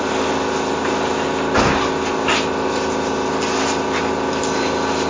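Keihan 3000-series electric train standing at a platform, its equipment giving a steady hum with several fixed tones; a soft knock about two seconds in and a few faint clicks.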